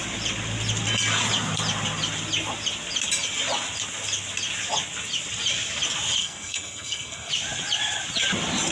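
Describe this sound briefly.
A person eating rice and curry by hand from a steel plate: chewing, lip smacks and fingers mixing food.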